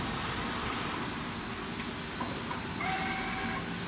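Steady din of factory-floor machinery, with a short steady tone lasting under a second about three seconds in.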